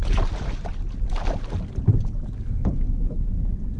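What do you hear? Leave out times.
A shark thrashing and splashing at the surface against a boat's hull while held for unhooking.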